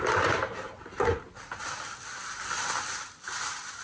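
Paper and plastic shopping bags rustling and crinkling as things are taken out of them, with a few loud rustles in the first second and a half, then quieter handling.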